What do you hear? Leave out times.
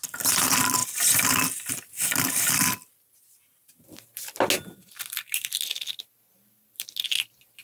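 A large kitchen knife cutting and dicing an apple on an end-grain wooden cutting board.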